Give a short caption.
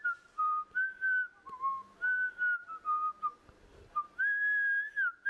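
A whistled tune: one clear note moving up and down in short held steps.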